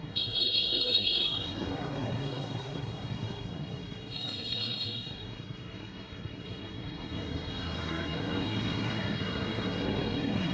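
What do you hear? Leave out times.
Two short horn toots from a passing vehicle.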